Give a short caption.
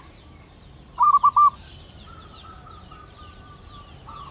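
Male zebra dove (perkutut) singing.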